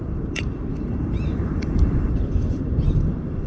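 Wind rumbling on the microphone by an open pond, with one sharp click a little under half a second in and a few faint, high chirps.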